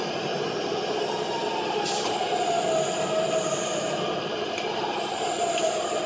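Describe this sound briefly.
CNC router running through an automatic tool change.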